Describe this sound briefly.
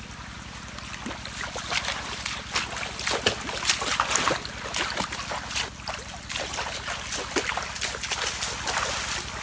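Shallow stream running, with stretches of splashing as a person wades barefoot through the water.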